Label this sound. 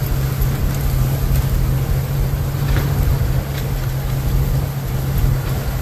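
chainsaw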